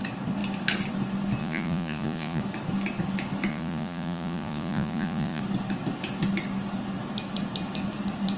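Plastic spoon stirring dish soap into water in a ceramic mug, clicking and scraping against the mug's sides in irregular light taps, with a quick run of clicks near the end.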